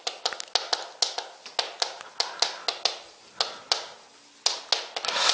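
Chalk tapping and scratching on a chalkboard as characters are written: an irregular run of sharp taps, a few per second.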